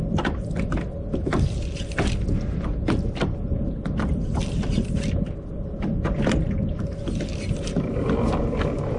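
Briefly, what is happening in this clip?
Steady low rumble of wind and water around a fishing kayak, with a faint steady hum and many scattered sharp clicks and knocks from the boat and fishing gear.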